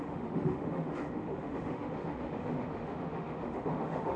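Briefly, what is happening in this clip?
Interior running noise of a JR 221 series electric multiple unit, heard inside motor car KuMoHa 221-70: steady rolling and motor noise with some wheel clatter on the rail joints.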